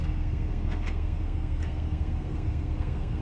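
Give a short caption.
Kobelco hydraulic excavator's diesel engine running steadily as it works: a low drone with scattered sharp knocks.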